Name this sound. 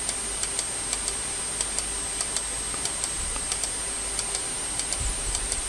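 computer mouse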